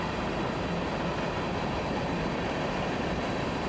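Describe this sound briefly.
Freight train's covered hopper cars rolling past at steady speed: continuous wheel-on-rail noise that holds level throughout.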